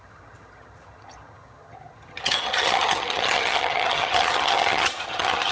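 A coffee drink being mixed: rapid clinking and rattling for about four seconds, starting about two seconds in, with a short break near the end.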